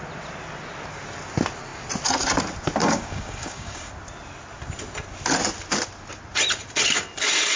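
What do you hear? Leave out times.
Electric drill driving a 1½-inch (38 mm) hole saw into the metal baffle of a Yamaha Virago 1100's stock muffler, cutting the baffle out.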